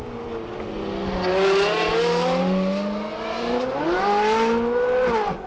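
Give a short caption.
Ferrari 458's V8 through a Kline Innovation aftermarket exhaust, heard from inside the cabin, revving up and dropping back again and again through gear changes. Several sharp cracks come at shifts.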